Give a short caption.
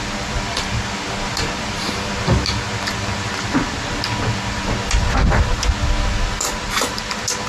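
Close-miked eating sounds.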